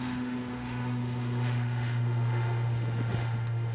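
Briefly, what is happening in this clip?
Beechcraft King Air twin turboprop running on the runway, its propellers giving a low steady drone.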